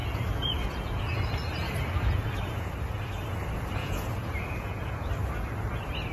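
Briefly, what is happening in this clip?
Steady low wind rumble on the microphone, with a few faint bird chirps.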